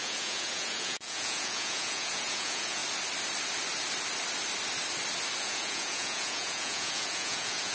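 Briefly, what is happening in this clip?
Water pouring in a white sheet down the concrete face of a dam spillway: a steady, loud rushing, broken by three brief dropouts spread through it.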